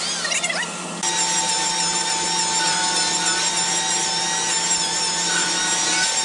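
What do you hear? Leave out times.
Handheld electric power tools, chiefly an electric hand planer, running steadily as they shave the edge of a thick solid-wood round tabletop.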